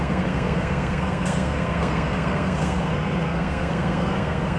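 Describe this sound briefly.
Go-kart engine running steadily in a strong low hum, with a constant rushing noise over it.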